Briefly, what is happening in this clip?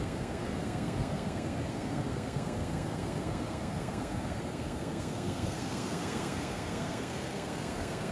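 Ocean surf breaking and washing up the beach, a steady rush of noise.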